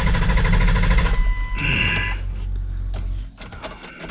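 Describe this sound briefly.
Starter cranking a 7.3 L Power Stroke V8 turbo-diesel that turns over but will not fire.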